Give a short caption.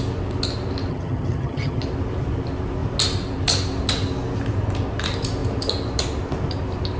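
Casino chips clicking as a blackjack dealer pays out bets on the table: scattered, irregular sharp clicks over a steady low hum.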